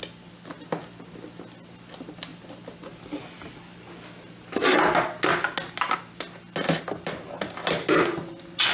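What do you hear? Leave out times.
Hand pop-rivet gun being worked to set pop rivets through a guitar-case latch: irregular metallic clicks and clacks as the handles are squeezed, broken by several sharp snaps.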